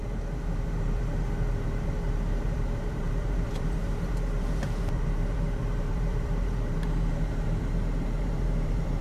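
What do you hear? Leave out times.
Four-wheel-drive engine running steadily at idle, a low even drone heard from inside the vehicle's cabin, with a few faint ticks.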